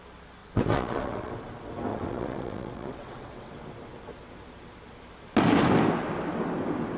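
Two aerial firework shells bursting with loud booms, about half a second in and again almost five seconds later. Each boom is followed by a long echoing tail.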